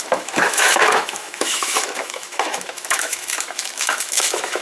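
Packaging being handled as hands struggle to open the case of a challenge coin: a run of crinkling, scraping and small clicks, with one louder knock about a second in.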